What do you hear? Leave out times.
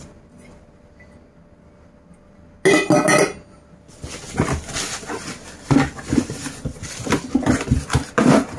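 Enamel teapot being unpacked and handled: irregular rustling of its wrapping with knocks and clinks of the enamel body, lid and metal handle.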